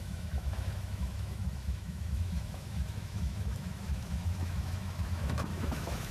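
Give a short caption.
A 1979 International Harvester Scout's engine runs with a low, uneven rumble as the truck creeps along a rough dirt track.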